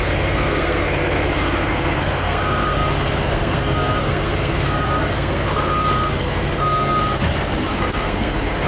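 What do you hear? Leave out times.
Heavy diesel engine idling steadily.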